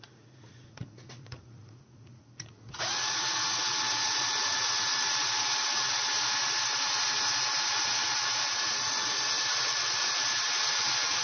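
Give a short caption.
Cordless drill running steadily as its bit bores into the head of a stripped laptop screw to drill it out.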